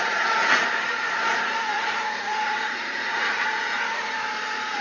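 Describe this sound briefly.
Kirby Ultimate G Diamond Edition upright vacuum cleaner running while vacuuming, a steady motor hum and whine that swells and dips a little.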